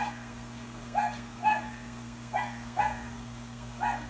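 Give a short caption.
A dog yapping faintly.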